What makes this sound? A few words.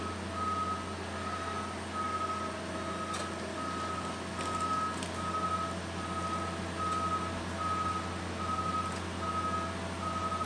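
reversing alarm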